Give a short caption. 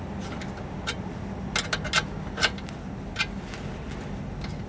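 Box-end wrench clinking and clicking irregularly against a stainless exhaust flange nut and pipe as it slips and fails to grip the nut.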